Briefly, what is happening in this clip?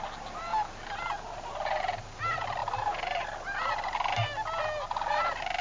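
Flock of lesser sandhill cranes calling.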